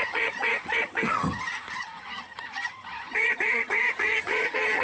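Snow geese calling overhead: a fast run of high, yelping honks, about four a second, that thins out briefly near the middle and comes back strongly about three and a half seconds in.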